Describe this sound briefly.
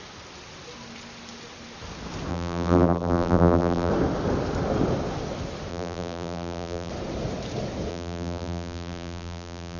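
Thunder over steady rain.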